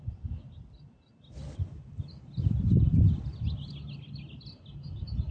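Small birds chirping in a quick run of short high notes, over low rumbling bumps on the microphone, with one brief brushing noise about one and a half seconds in.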